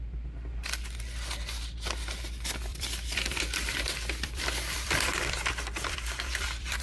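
Brown kraft paper envelope being handled and opened: irregular crinkling and rustling, with sharper crackles in the middle.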